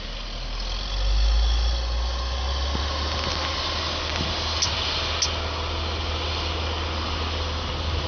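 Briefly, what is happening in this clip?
John Deere backhoe loader's diesel engine working while plowing snow, a deep steady rumble that revs up and eases off several times as the load changes.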